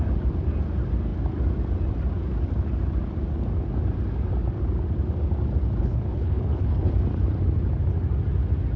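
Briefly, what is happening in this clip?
A B-17G Flying Fortress's four Wright R-1820 Cyclone nine-cylinder radial engines running at taxi power.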